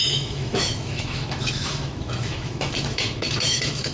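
Pork slices crackling over glowing charcoal on a wire mesh grill, with scattered sharp clicks that gather into a quick run about three seconds in as metal tongs work the grill.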